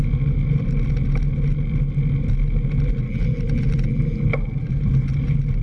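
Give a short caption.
Mountain bike rolling fast over a dirt and leaf-covered trail, heard through a camera mounted low on the fork: a loud, steady rumble of tyre noise and wind on the camera, with one sharp tick late on.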